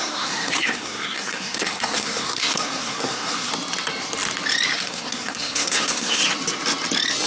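Green-cheeked conures climbing on cardboard boxes: a busy run of scratching and clicking as claws and beaks grip the cardboard, with several short, high chirps scattered through.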